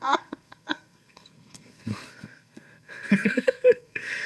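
A person being tickled, laughing breathlessly in short bursts with wheezy breaths between them. A quick burst of giggles comes about three and a half seconds in, followed by a breathy exhale near the end.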